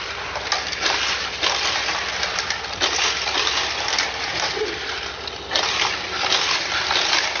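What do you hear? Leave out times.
Battery-powered toy car track running, with die-cast metal toy cars rattling and clicking along the plastic track.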